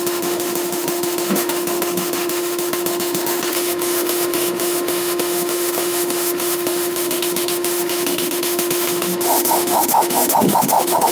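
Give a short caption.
A workshop machine motor hums steadily.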